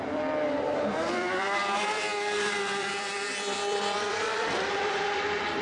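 Vehicle engine on the race circuit accelerating past, its pitch rising after about a second and then holding, with a brief dip near the end.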